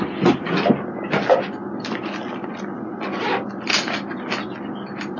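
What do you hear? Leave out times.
Rummaging for a pair of scissors.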